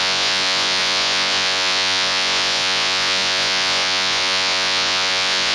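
Rain-swollen mountain creek rushing down a rocky cascade: a steady, unbroken wash of white-water noise, loud enough to drown out talk.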